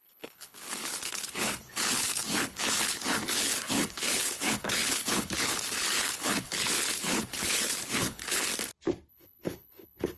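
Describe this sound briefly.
Hands squeezing, poking and pulling slime, including fluffy cloud slime, making crackling, crinkling and tearing sounds.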